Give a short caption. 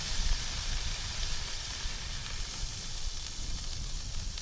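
Smash burger patties sizzling on a Blackstone flat-top griddle, a steady crackling fry as they brown on the bottom.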